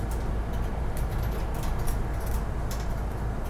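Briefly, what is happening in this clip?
Inside a moving city bus: a steady engine and road rumble.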